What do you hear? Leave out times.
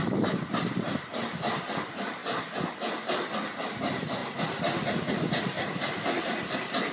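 Steam locomotive Flying Scotsman, an LNER A3 Pacific, approaching and passing with its train: a rapid, even rhythm of exhaust beats and wheel clatter that grows steadily louder.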